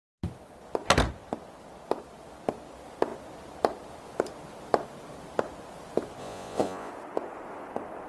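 Slow, even footsteps on a hard floor, a sharp tap a bit under two times a second, with one louder thud about a second in.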